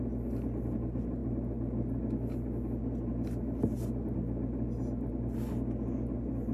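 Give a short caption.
A table knife scraping and spreading butter on bread.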